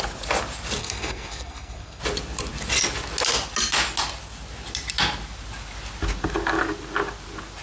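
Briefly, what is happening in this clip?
Hand-tool and parts-handling noise on a scooter's fuel system: pliers on a spring hose clamp, rubber fuel hose and metal carburetor parts scraping, rubbing and clicking.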